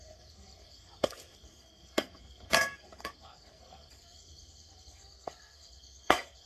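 Steady chorus of crickets and other night insects, with a handful of sharp knocks and clatters in two groups, the one about two and a half seconds in ringing briefly.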